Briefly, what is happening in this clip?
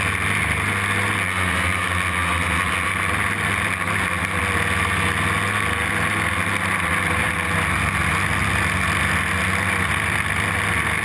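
Homemade quadcopter's brushless motors and propellers whirring in flight, recorded close up from its own frame: a loud, steady drone whose pitch wavers a little as the throttle changes.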